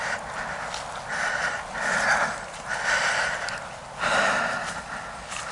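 A man's breathing close to the microphone: soft rushes of breath, roughly one a second, while he walks.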